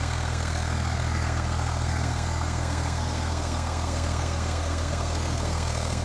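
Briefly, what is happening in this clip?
Swaraj 744 FE tractor's three-cylinder diesel engine running steadily as it tills the field with a rotary tiller.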